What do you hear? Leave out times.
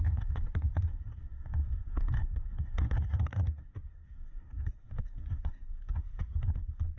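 Mountain bike riding down a dirt singletrack, heard from a helmet-mounted camera: a steady low rumble from tyres and wind on the microphone, with frequent rattles and knocks from the bike over rough ground.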